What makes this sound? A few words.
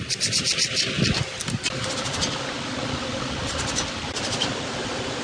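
cordless drill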